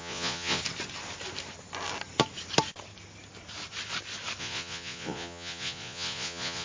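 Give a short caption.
Hands scratching and scraping at dry, dusty earth: a run of small clicks and scratchy rubbing noises, with a few sharper knocks.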